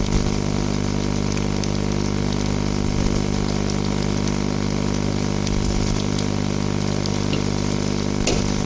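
Spice-brushed milkfish grilling in a wire basket over embers: a steady sizzling hiss with scattered small crackles, over a low steady hum. There is one sharper click near the end.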